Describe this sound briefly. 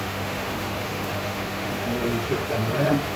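Linear diaphragm pond air pump humming steadily under a constant rushing noise.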